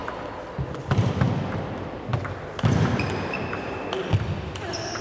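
Table tennis rally: the celluloid ball clicking off the bats and bouncing on the table at an uneven quick pace. There are a few heavier low thuds and some short high squeaks between the strokes.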